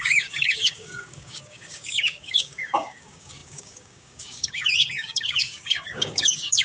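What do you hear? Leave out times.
Budgerigar chicks chirping: short, raspy, high-pitched calls repeated in irregular bursts.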